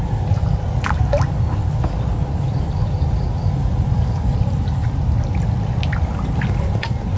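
Small water sounds, trickling and light splashing, over a steady low rumble. Short scattered ticks come throughout, with a sharp click about six and a half seconds in, and there is a faint high steady tone.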